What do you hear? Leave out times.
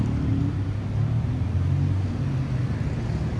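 Traffic on a busy city street: vehicle engines running with a steady low hum over continuous road noise.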